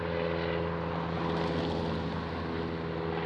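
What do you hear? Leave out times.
Light propeller aircraft piston engines droning overhead.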